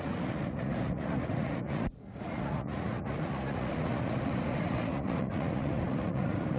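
Wind noise on the camcorder microphone over breaking surf, a steady rush with a brief drop-out about one and a half seconds in.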